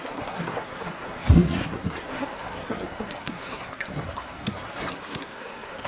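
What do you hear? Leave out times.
Kayak paddle strokes dipping and splashing in a flowing river, over rushing water and wind on the microphone.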